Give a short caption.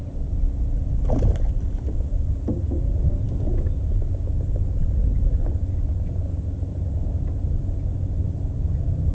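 Steady low rumble of wind on the camera microphone, with a low steady hum from the jon boat's bow-mounted electric trolling motor.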